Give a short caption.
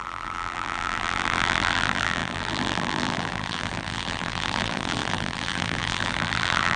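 Frecciabianca passenger train with an E414 electric locomotive passing close by on the adjacent track. Its wheels-on-rail rush builds steadily as it approaches.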